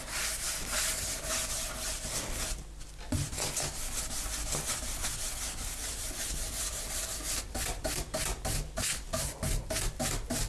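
Round brush scrubbing back and forth over a bare pine tabletop, working wax in with the grain: a steady run of short rubbing strokes, with a brief break about two and a half seconds in and sharper, more distinct strokes in the second half.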